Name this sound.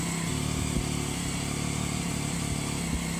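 motorcycle exhaust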